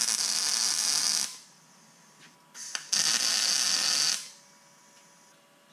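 MIG welder arc laying two short welds on steel, each running about a second and a half, the second starting about three seconds after the first.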